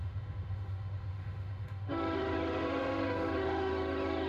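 A diesel locomotive's air horn sounds one long, loud chord of several notes, starting about two seconds in, over a steady low rumble from the approaching freight train.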